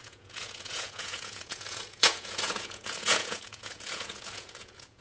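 A shiny plastic wrapper being handled and pulled open: irregular crinkling and tearing, with two sharp, loud crackles a second apart in the middle.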